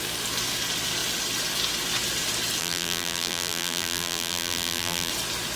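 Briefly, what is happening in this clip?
Chicken thighs sizzling steadily as they sear in butter and olive oil in a skillet.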